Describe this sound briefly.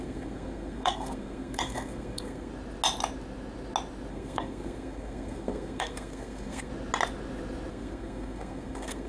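A spoon clinking and scraping against a small bowl while melted chocolate is scraped out of it.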